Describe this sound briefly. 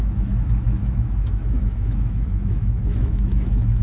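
1978 Ford F100's 351M V8, with a Holley four-barrel carburettor and a single 3-inch exhaust through a Magnaflow muffler, running at low speed and heard from inside the cab. The engine note rises and falls a few times as the truck pulls away and eases off.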